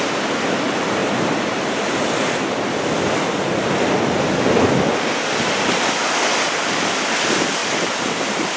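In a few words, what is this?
ocean surf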